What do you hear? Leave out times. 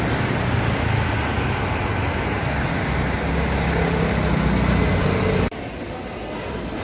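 Town-centre road traffic.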